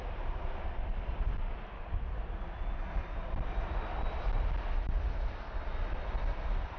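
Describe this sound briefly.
Loud, steady jet engine noise with a heavy low rumble from a USAF Boeing C-40, a 737-700-based jet with twin CFM56 turbofans.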